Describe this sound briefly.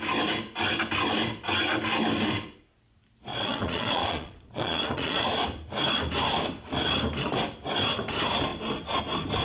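Hand tools cutting laminated oak: a few loud, separate rasping strokes.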